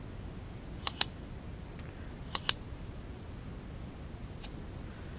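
Two quick pairs of sharp mouse clicks about a second and a half apart, with a faint single tick later, over a quiet low hum.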